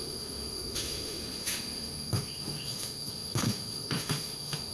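A ball being kicked and bouncing on a concrete lane: a few sharp thuds, the loudest about three and a half seconds in, with lighter knocks after it. Under them runs a steady high insect drone.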